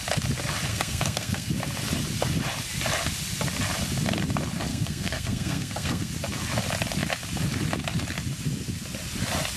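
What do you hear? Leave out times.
Small shellfish in their shells being stirred with a metal spatula in a frying pan on a portable gas stove. The shells clatter and scrape against the pan in a rapid, uneven stream of clicks over a steady sizzle.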